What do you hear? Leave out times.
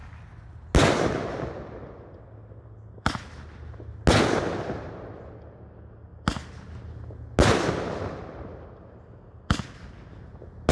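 Roman candle firing five shots with thunder stars: each shot is a sharp launch pop.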